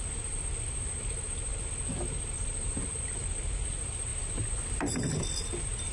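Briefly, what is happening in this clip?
Steady high-pitched chirring of night insects, crickets, over a low steady rumble.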